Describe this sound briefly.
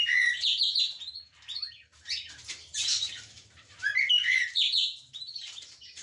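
Tropical mockingbird singing.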